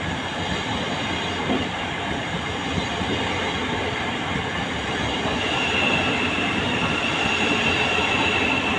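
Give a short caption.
Thameslink Class 700 electric multiple unit pulling into the platform and rolling slowly alongside, its running noise carrying a thin, steady high whine.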